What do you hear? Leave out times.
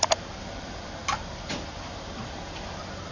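Clicks of a computer mouse and keyboard at a desk: sharp single and quick paired clicks at irregular intervals, over faint steady room hiss.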